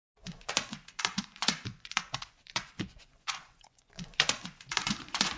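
Quick footsteps of a dog's paws at a run, short crunchy steps about four a second, starting after a brief gap.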